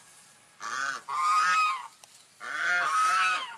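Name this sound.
swan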